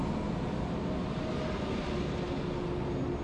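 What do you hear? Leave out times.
Electric commuter train at a station platform.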